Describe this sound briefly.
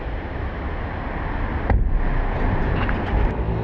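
Audi TT-S turbocharged four-cylinder exhaust rumbling as the car rolls slowly, heard from outside the car.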